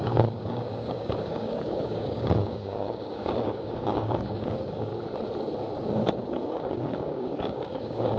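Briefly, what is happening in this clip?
A Plarail battery toy train running on plastic track: its small electric motor and gears whirring steadily as the wheels rattle along the plastic rails, with occasional sharp clicks.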